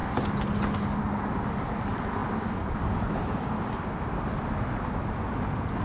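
Steady outdoor background noise, with a faint low hum for about two seconds near the start and a single light click.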